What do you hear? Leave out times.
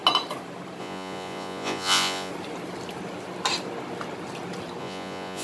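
Perforated stainless-steel ladle clinking against the side of a steel pot while a liquid tamarind and brinjal gravy is stirred.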